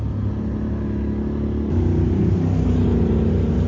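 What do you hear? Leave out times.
Can-Am ATV engine running and revving under load, its pitch rising and falling with the throttle while it is ridden through a muddy trail.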